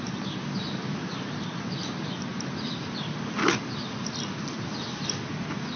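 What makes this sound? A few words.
outdoor ambience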